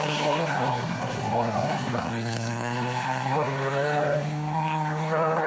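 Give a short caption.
Several folkrace cars' engines revving hard as they race on a dirt track, pitches rising and falling with throttle and gear changes.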